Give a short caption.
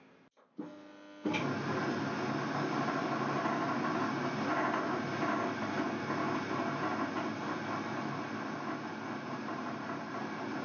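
A few clicks.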